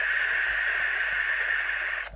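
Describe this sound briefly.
A click.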